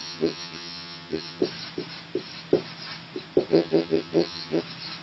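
Dry-erase marker writing on a whiteboard: a faint string of short, irregular squeaky strokes, coming thickest about three and a half to five seconds in.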